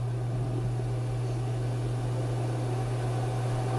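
Steady low electrical hum with an even background hiss, with no distinct strokes or knocks.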